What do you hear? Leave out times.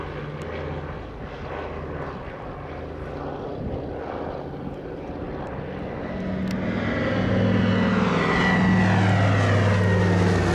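Propeller-driven aircraft flying past with a steady engine drone.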